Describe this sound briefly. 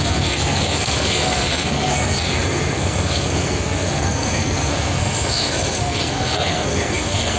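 Outdoor ambience: many small birds chirping, with a steady low hum underneath.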